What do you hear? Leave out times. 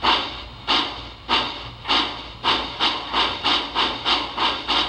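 Model steam locomotive's sound system chuffing as it runs on rollers.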